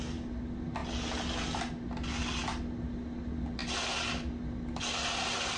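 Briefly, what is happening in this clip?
Sharper Image X-Treme Roll remote-control stunt car driven in short bursts across a laminate floor.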